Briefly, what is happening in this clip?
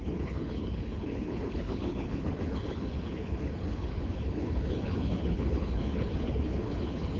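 Freight cars of a passing CSX train rolling by close up: a steady rumble of steel wheels on the rails with a rhythmic clickety-clack over the rail joints.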